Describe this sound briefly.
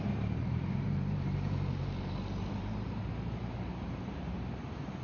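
Motor traffic passing on a highway: a low engine drone that swells and fades as vehicles go by, over steady road noise.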